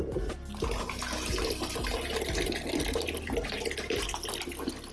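Cola poured from an aluminium can in a steady stream into a tub, splashing and fizzing, starting about a second in.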